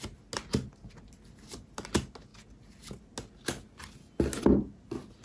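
Tarot cards being handled and drawn from the deck: irregular light clicks and snaps of card against card, with a louder slap near the end.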